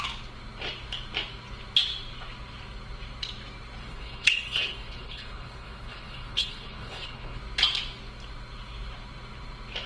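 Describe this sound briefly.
A person biting and chewing a pickle: scattered wet crunches and mouth clicks over a steady low hum.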